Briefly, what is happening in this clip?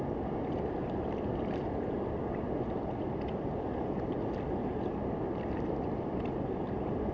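Steady rushing outdoor noise of a flowing trout stream, with wind rumbling on the microphone.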